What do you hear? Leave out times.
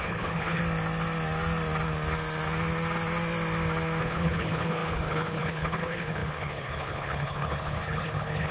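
Small two-stroke engine of a handheld gas stick edger running at high throttle while its blade cuts along a concrete driveway edge.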